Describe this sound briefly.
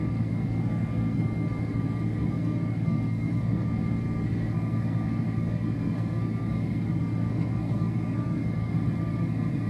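Steady drone of a Boeing 767-300ER's GE CF6 turbofan engines, heard inside the cabin near the wing while the airliner climbs out after takeoff. A constant low rumble carries a couple of thin, steady whining tones above it.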